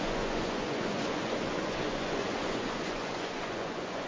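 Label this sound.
ocean waves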